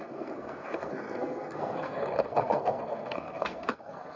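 Skateboard wheels rolling over rough asphalt, a steady gritty roll with a few light clicks and one sharp clack near the end.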